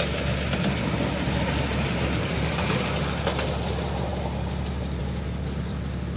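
Engine idling steadily, with a few sharp clicks on top.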